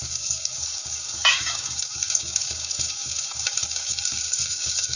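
Mustard seeds, curry leaves and onion sizzling and crackling in hot oil in an aluminium pot: the tempering (oggarane) for a sambar. A single sharper crack stands out about one and a half seconds in.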